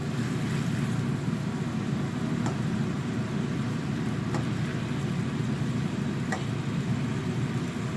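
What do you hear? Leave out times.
Steady rushing noise of a kitchen range hood fan and gas burner under a wok of simmering bottle gourd.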